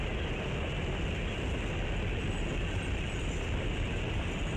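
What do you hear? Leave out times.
Loaded coal hopper cars of a unit coal train rolling past close by: a loud, steady roar of steel wheels on the rails that doesn't let up.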